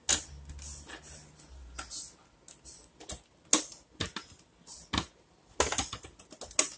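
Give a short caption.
Hard plastic parts clicking and knocking as a motorcycle headlight cowl and its bracket are handled and held in place by hand: irregular taps, with a few sharper knocks.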